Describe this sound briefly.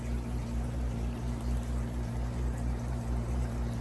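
Aquarium water circulation: a steady trickle of moving water over a low, even hum.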